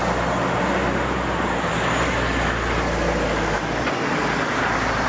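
Heavy car-transporter truck driving past on a road, its engine running steadily under loud tyre and road noise.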